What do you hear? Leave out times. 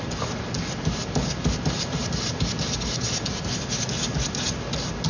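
A paintbrush brushing thick homemade baking-soda gesso onto paper.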